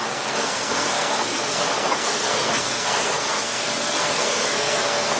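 Vacuum cleaner motor running steadily: a loud airy rush with a faint whine.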